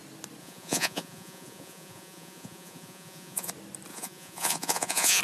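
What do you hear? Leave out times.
Plastic Lego pieces being handled and pressed together: a few separate sharp clicks.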